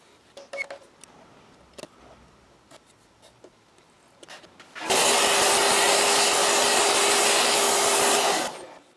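A few light scrapes and clicks of a scraper working old putty out of a wooden window frame, then a shop vacuum runs for about three and a half seconds, a steady rush of air with a steady hum, its nozzle held into the frame to suck up the putty debris, and cuts off suddenly.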